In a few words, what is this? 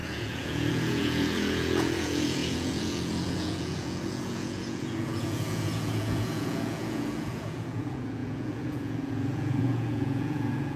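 vehicle engine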